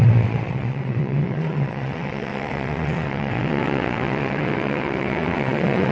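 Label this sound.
engine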